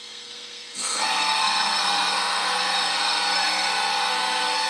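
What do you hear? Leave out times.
Electric hydraulic pump of an RC4WD 1/14-scale Caterpillar 797F mining truck whining at a steady pitch as its rams lift the dump bed.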